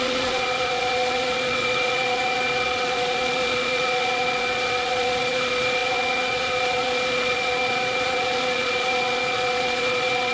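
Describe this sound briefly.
DIY CNC milling machine's spindle driving an end mill through 21MnCr5 steel, a steady whine of several tones over a hiss of cutting.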